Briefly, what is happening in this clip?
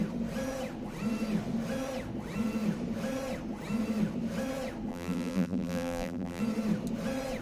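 UV flatbed printer printing onto an acrylic sheet.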